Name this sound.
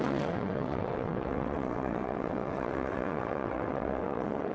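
jet engine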